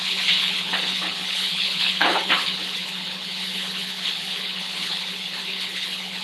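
Diced carrots, green beans and spring onions sizzling in hot oil in a flat pan while being sautéed, with a few scrapes and knocks of a spatula against the pan in the first three seconds, then steady sizzling. A steady low hum runs underneath.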